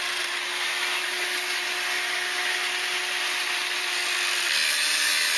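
Electric angle grinder running continuously with its disc grinding into a metal bar: a steady motor whine under a hissing grind. About five seconds in, the whine drops in pitch and the sound gets a little louder as the disc takes more load.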